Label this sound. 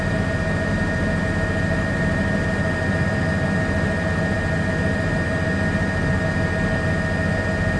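helicopter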